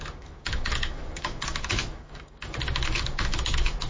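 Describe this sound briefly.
Typing on a computer keyboard.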